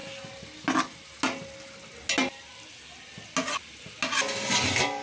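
Steel slotted spoon clinking against a steel cooking pot and bowl as fried chicken pieces are scooped out: about six sharp clinks, the first with a short ring, and a rough scrape near the end.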